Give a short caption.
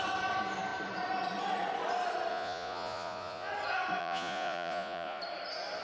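Basketball being dribbled on a hardwood court during play, with players' voices calling out, in a large echoing sports hall.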